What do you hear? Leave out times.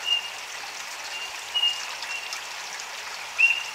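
Eurasian bullfinches singing.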